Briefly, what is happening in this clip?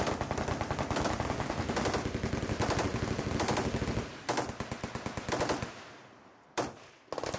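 Machine guns firing on full auto.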